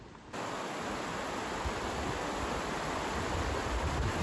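A steady, even rushing noise that starts abruptly about half a second in, with an uneven low rumble underneath.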